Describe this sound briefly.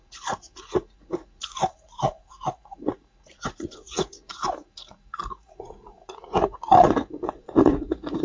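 A person biting and chewing hard ice.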